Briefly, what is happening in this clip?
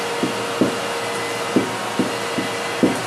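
Marker writing on a whiteboard: a run of short, irregular taps and scratches as each letter is drawn.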